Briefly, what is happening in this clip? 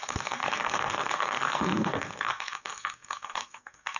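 Hot oil in a wok sizzling and crackling around a batter-coated young banana leaf being deep-fried into a chip.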